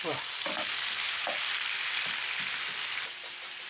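Parboiled potato chunks sizzling in hot melted butter in a frying pan over high heat, stirred with a wooden spatula. The sizzle eases a little near the end.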